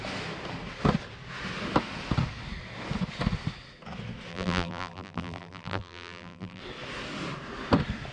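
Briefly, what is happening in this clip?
A caver clambering through a narrow rock passage: irregular scuffs, scrapes and sharp knocks of boots and gear against rock, over a steady rustle of clothing and movement.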